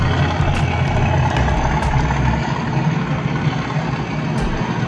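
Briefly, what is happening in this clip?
Model railway freight train running past on the layout track: a steady rumble from the locomotive and rolling wagons, with scattered clicks of wheels over rail joints.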